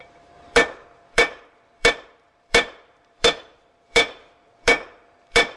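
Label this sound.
hammer on anvil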